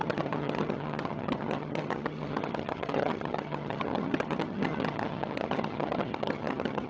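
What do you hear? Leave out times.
Fireworks display: aerial shells bursting in a dense, unbroken barrage of bangs and crackling.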